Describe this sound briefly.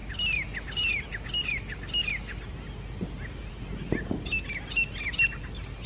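Grey francolins (teetar) calling loudly.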